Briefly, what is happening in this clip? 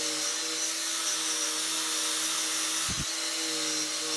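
Angle grinder with a grinding disc running steadily against the steel pane of a hammer head, its pitch wavering a little as it is pressed into the metal.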